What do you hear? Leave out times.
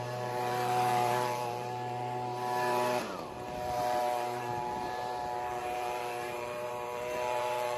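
Echo PB-2520 handheld leaf blower running at high speed, its two-stroke engine with the rush of air from the blower tube.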